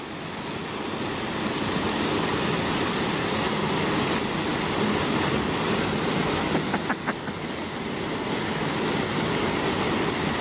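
Steady rushing of a small waterfall: the outflow of a dam pouring over a rock ledge and crashing into a shallow pool below.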